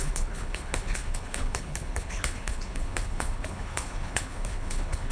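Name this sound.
clicks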